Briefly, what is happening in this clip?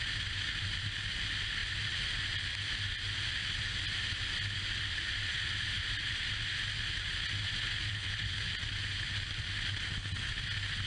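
Touring motorcycle cruising at highway speed: a steady rush of wind over the microphone over the engine's low, even drone, with no change in speed.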